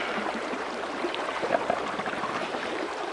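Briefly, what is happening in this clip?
Flowing river water running steadily.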